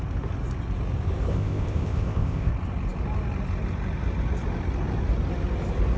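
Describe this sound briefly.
Steady low rumble from inside a pickup truck's cab in a blizzard.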